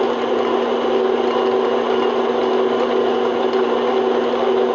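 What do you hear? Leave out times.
Electric stand mixer with a paddle attachment running, creaming butter as sugar is added.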